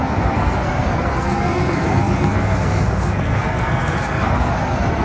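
Steady outdoor background noise with the low hum of distant road traffic; no single event stands out.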